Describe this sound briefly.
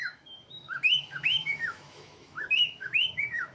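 Cockatiel singing: a stream of short whistled, warbling phrases and chirps.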